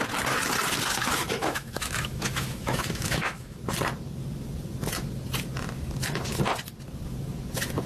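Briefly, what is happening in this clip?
Crinkling and crackling of a plastic toothpaste tube being handled and squeezed into a clear acrylic dispenser.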